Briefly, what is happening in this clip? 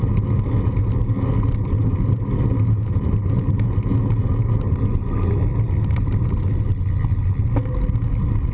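Steady wind and road rumble picked up by a handlebar-mounted GoPro on a moving bicycle: a continuous low rumble with a hiss above it.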